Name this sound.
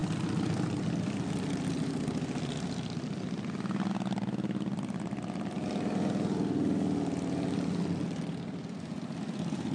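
motorcycle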